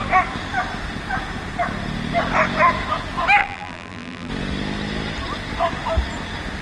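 Sighthounds yelping in quick clusters of short, high-pitched cries with bending pitch, several clusters in the first half and fainter ones later on.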